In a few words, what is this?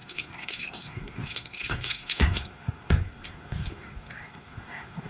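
keys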